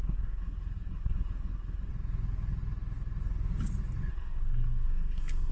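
Low, pulsing rumble heard inside the cabin of a Nissan Teana L33, the noise the owner reports when pulling away in the morning. Two sharp clicks come about three and a half and five and a half seconds in, and the rumble grows a little louder toward the end.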